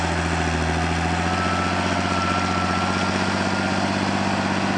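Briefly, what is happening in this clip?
John Deere 8200 tractor's six-cylinder diesel engine running steadily under ploughing load.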